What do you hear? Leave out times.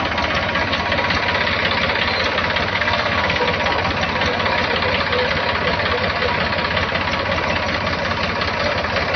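New Holland 3230 tractor's three-cylinder diesel engine running steadily while the tractor works in deep mud on cage wheels.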